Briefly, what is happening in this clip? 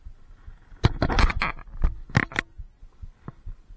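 Channel catfish thrashing in a mesh landing net as it is grabbed by hand.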